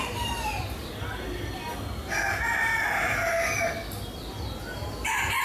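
Roosters crowing: one crow about two seconds in, and a second, louder crow near the end.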